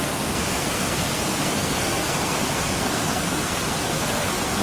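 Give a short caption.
Waterfall: falling water making a steady, even rush.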